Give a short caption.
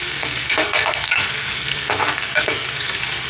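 Chopped onion, green chillies and crushed garlic and cumin sizzling in hot oil in a metal pan, with a steady frying hiss.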